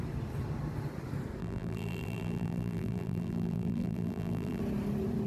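Auto rickshaw engine running, its pitch rising about two and a half seconds in as it revs. A brief high-pitched tone sounds about one and a half seconds in.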